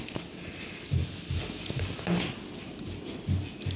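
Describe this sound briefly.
Gusty wind buffeting the microphone in uneven low thumps.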